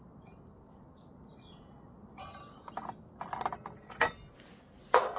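Birds chirp faintly for the first two seconds. Then comes a run of sharp clinks and knocks from hands handling the streetlight fitting and its lamp, the loudest near the end.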